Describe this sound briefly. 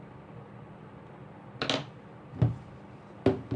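Handling noise.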